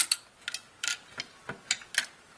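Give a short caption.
Small plastic and metal parts of an action figure being handled and taken apart.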